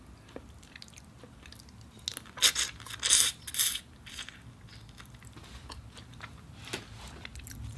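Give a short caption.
Close-miked chewing and crunching as large shrimp are eaten, with scattered sharp crunches and clicks.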